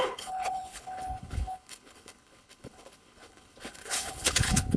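A TPMS relearn tool beeps in short, repeated tones as it triggers a tyre-pressure sensor. Right at the start a short, loud honk from the 2018 Buick Enclave's horn signals that the sensor has been matched to that wheel. Near the end comes a burst of scuffing, rumbling handling noise.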